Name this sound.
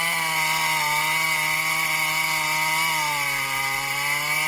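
chainsaw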